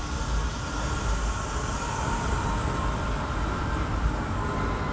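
Tram running past: a steady rumble and hiss, with a thin high whine that grows stronger near the end.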